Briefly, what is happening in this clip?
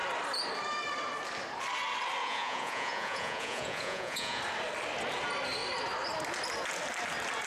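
Basketball bouncing on a hardwood gym court, with people's voices echoing through the large gym.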